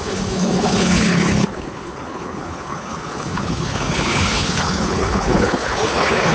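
Vehicle and road noise heard while riding, with wind rushing on the microphone. A steady low engine hum stops abruptly about one and a half seconds in.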